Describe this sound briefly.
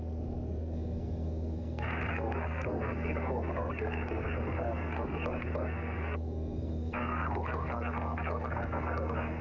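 Piper Warrior II's four-cylinder Lycoming engine droning steadily at cruise power, heard inside the cockpit.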